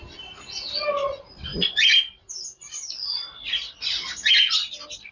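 Caged finches chirping: many short, high, overlapping calls, with a few quick high sliding whistles about two and a half seconds in.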